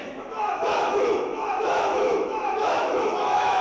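A football team huddled in a dressing room, shouting together as one loud group cry of many men's voices that swells about half a second in.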